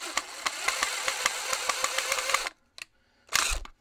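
Cordless drill driving the screw of a plastic old-work electrical box's swing-out mounting tab. It runs for about two and a half seconds with a steady clicking of about five a second, then gives two short bursts. The screw is binding in the tab, which the user takes for cross-threading.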